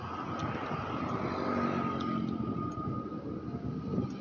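Road traffic of cars and motorcycles heard from a moving bicycle, with wind rushing on the microphone; a vehicle's engine grows louder around the middle.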